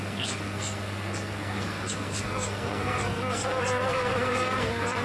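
A flying insect buzzing close by, starting about halfway through and fading near the end. Thin, short, high chips run throughout, from brown-headed honeyeater nestlings begging with their gapes open.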